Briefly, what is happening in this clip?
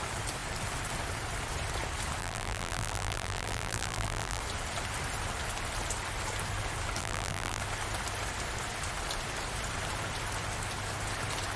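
Steady rain falling, an even wash of patter with scattered drop ticks.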